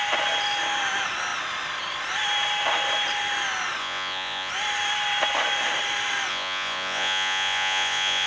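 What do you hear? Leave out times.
Electric drill with a half-inch bit boring into a wooden gate post, making a hole for a screw-in gate hinge.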